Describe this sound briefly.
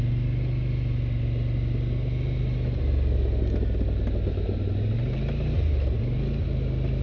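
2011 Polaris Sportsman 850 Touring ATV's twin-cylinder engine running while riding a dirt trail, heard from the machine itself, its pitch dipping and rising a few times as the throttle is eased and opened.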